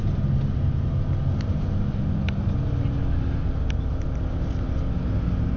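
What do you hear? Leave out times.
Loud, steady low engine rumble with several droning tones that slowly shift in pitch, and a few sharp clicks scattered through it.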